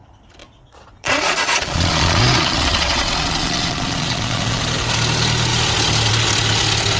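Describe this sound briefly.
Cold start of a 1962 Austin Mini's A-series four-cylinder engine.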